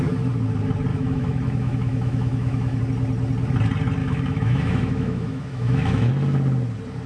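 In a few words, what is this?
truck exhaust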